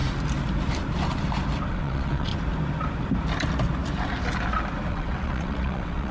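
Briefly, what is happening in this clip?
Steady low hum inside a parked car's cabin, with light handling noises from food and napkins.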